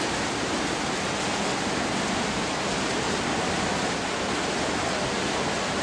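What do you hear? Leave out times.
Steady loud wash of splashing from several swimmers racing front crawl in an indoor pool.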